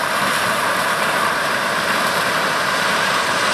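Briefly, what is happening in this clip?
A combine harvester and a tractor running side by side while harvesting and unloading corn: a steady mix of engine and threshing-machinery noise that grows gradually louder as they approach.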